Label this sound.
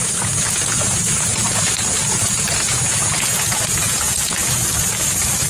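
fish handling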